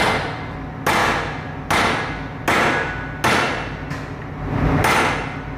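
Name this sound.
hammer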